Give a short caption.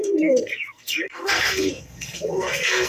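Domestic pigeons cooing in their cages.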